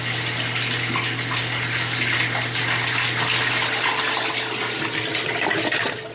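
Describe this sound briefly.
Homemade miniature toilet flushing: water rushing and swirling through the small bowl, carrying wads of paper towel down.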